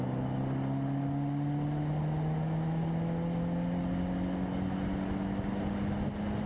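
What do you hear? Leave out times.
Stock exhaust of a 2013 Subaru BRZ's 2.0-litre flat-four, heard right at the tailpipe, pulling through several accelerations. The engine note climbs steadily and drops back at each gear change.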